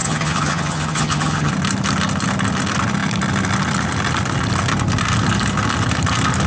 Waters Edge - Melting Snow in Downspout
This is the sound of the snow melting from the roof and coming down the the downspout on a warm March day.
Washington County, Minnesota, United States, 15 March